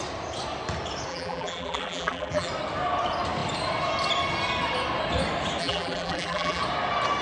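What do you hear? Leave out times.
A basketball bouncing on a hardwood gym floor during play, with voices of players and spectators, echoing in a large hall.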